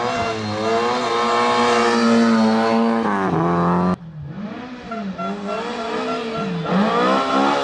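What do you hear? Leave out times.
Rally car engines worked hard at high revs, their pitch climbing and dropping through gear changes as the cars pass.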